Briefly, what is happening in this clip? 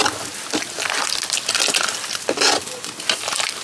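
Milk being heated in an aluminium pot over a wood fire: scattered crackles and sharp clicks from the burning wood and a metal ladle knocking against the pot, with some liquid sloshing as the milk is stirred and ladled.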